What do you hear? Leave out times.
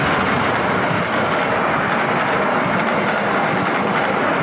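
Two diesel-hauled passenger trains pass close by one after the other, each a loud, steady rumble of locomotive engine and wheels on the rails.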